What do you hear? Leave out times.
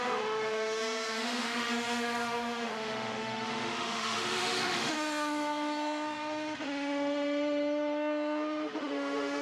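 1990s Super Touring racing car's 2-litre engine at high revs, climbing in pitch through each gear with sharp breaks at the gear changes.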